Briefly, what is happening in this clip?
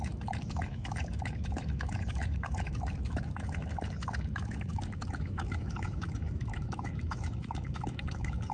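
Dog lapping water from a plastic bowl.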